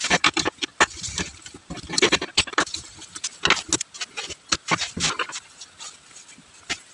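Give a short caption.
Small screwdriver working screws and plastic and metal lens parts being handled: faint, irregular clicks and scrapes.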